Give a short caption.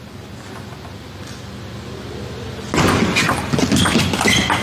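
Table tennis rally: the celluloid ball clicking sharply off the bats and the table in quick, irregular succession over arena noise, with a few short high squeaks.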